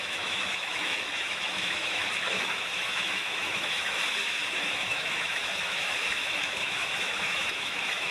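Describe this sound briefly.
Water splashing and sloshing around a caver wading through a flooded cave passage.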